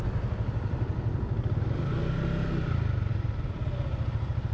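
Yamaha Sniper 150's single-cylinder four-stroke engine running while riding, with heavy wind rumble on the microphone; the engine pitch rises and eases off a little about halfway through.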